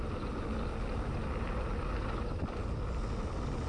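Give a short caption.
Mountain bike rolling downhill over rough dirt and brick paving: tyre noise with frequent knocks and rattles from the bike over bumps.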